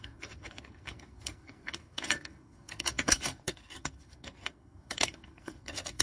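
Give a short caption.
Thin metal panels of an Onetigris Rubicoid flat-pack wood stove being slotted together by hand.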